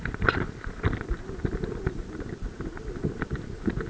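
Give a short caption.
Irregular clicks, knocks and rustling from a camera strapped to a moving dog: fur rubbing on the camera and the dog's footfalls on leaf litter.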